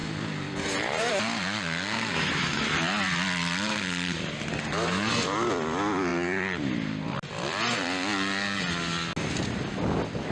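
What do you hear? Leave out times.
250cc motocross bikes racing on a dirt track, the engines revving hard and backing off so the pitch climbs and falls again and again as riders pass and take corners.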